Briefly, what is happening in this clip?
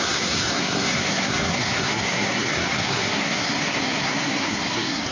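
Rough sea surf.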